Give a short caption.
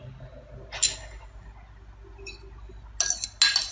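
Metal spoon clinking and scraping against a ceramic bowl while beating eggs into melted butter.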